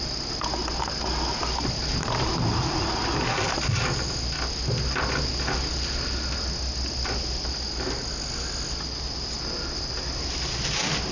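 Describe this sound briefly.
Steady high-pitched chirring of crickets.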